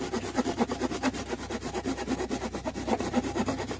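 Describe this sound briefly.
Silky Pocket Boy folding pull saw cutting through a thick wooden board with quick, short back-and-forth strokes.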